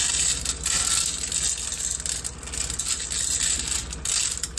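Dry cat kibble poured from a plastic scoop onto a round metal tray: a dense rattle of hard pellets hitting and scattering on the metal. It is heaviest in the first second and again about four seconds in.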